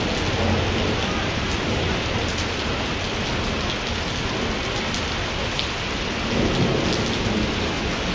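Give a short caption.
Heavy thunderstorm rain pouring onto wet pavement in a steady hiss, with thunder rumbling underneath.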